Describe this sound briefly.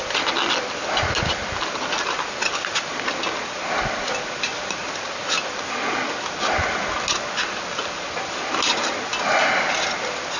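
Scissors snipping through folded aluminium foil.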